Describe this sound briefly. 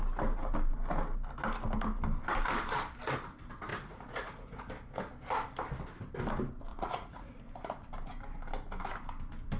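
Plastic shrink-wrap being torn and crinkled off a sealed box of trading cards while the cardboard box is opened and handled.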